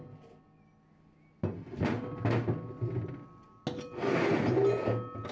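Metal clanking with a ringing tone: a sharp knock about one and a half seconds in and another about four seconds in, each leaving a ringing note, with rougher rattling and knocking between and after them.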